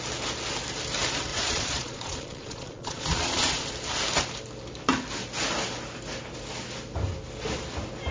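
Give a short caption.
Crinkling and rustling of something being handled and crumpled, with a few sharp clicks and knocks along the way.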